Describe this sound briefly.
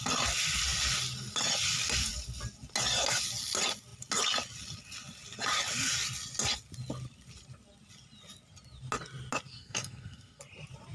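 Raw pork pieces frying in hot oil and spice paste in a metal wok, sizzling, with a metal spatula clicking and scraping against the pan as the meat is stirred.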